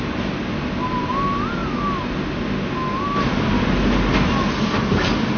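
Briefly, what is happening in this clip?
A person whistling a slow, wavering tune in short phrases over a steady low rumble.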